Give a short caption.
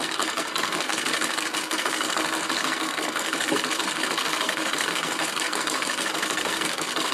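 Singer 15K treadle sewing machine running darning stitches back and forth across a sock heel.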